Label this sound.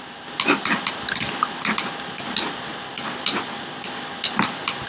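computer keyboard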